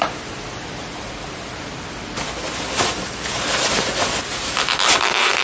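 A single light knock, then a cotton straining cloth rustling and rubbing as it is gathered up around strained yogurt in a mesh sieve, growing louder and loudest near the end.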